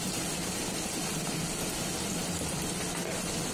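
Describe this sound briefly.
Bread pieces deep-frying in hot refined oil in an aluminium kadhai: a steady sizzle and bubbling.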